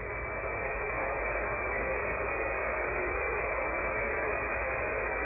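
AM radio static from a KiwiSDR web receiver tuned to 26.765 MHz: an even hiss with no voice in it, growing slightly louder over the first couple of seconds and then steady.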